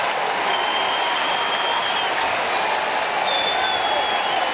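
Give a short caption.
Ballpark crowd applauding a home run: a steady wash of clapping and crowd noise.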